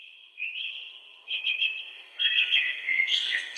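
Songbird calls: a run of high whistled chirps in short phrases, one after another, getting louder and busier toward the end.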